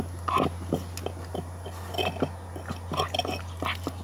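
A dog chewing on a small bone, a run of irregular crunches and clicks.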